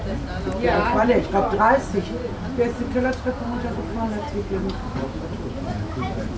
Altenberg - Gespräch am Kiosk / talk at the kiosk
a woman talks about a tragic accident, an old man responds with a joke.
Odenthal, Germany, 20 September 2009